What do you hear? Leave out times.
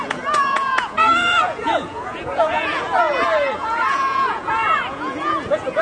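Many high-pitched voices shouting and calling over one another during a children's football match.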